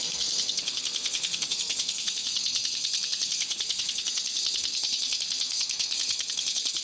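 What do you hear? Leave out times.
Caged bar-winged prinia (ciblek) singing a fast, unbroken, high-pitched trill.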